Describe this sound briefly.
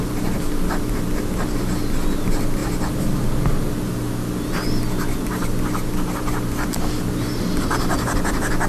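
Steel nib of a Sailor 1911S fountain pen with a zoom nib scratching across Maruman Mnemosyne notebook paper as words and a zigzag line are written by hand.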